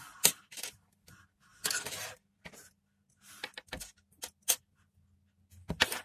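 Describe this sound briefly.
Handling noise of earphone cables being moved and rubbed on a tabletop by hand.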